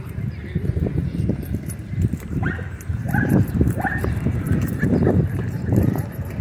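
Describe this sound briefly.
Dogs chasing and play-fighting on dry dirt, their paws thudding unevenly.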